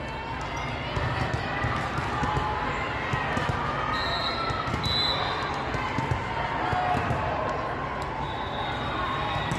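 Volleyball being served and played in a reverberant sports hall: sharp hits of hands on the ball scattered through the rally, over a steady babble of players' and spectators' voices.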